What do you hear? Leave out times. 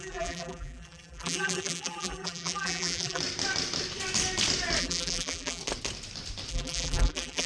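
Airsoft guns firing in an echoing indoor arena.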